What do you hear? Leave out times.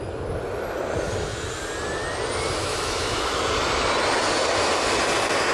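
Large-scale radio-controlled Pilatus PC-21 model aircraft flying past with a turbine-like whine.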